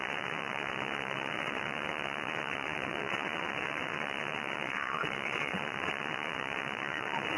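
Steady hiss and band static from an Anan 8000DLE SDR transceiver receiving the 20-metre amateur band in upper sideband, limited to the narrow voice passband. The receiver is being tuned across the band, and brief garbled snatches of signals pass through about five seconds in.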